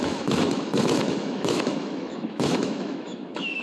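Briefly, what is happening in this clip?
Fireworks display: a rapid, dense string of bangs and crackling bursts.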